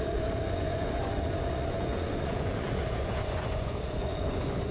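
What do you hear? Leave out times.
Small single-cylinder mini bike engine running steadily at cruising speed, heard from the rider's seat, with wind rushing over the microphone.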